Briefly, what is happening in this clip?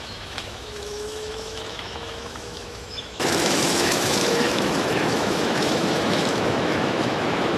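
Steady rushing noise of falling or running water.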